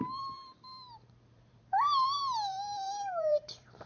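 A toddler's high-pitched, drawn-out "woo" vocalising, the pretend race-car noise she makes at play. One held note ends about a second in. A longer one starts about two seconds in, rises slightly, then slides down in pitch.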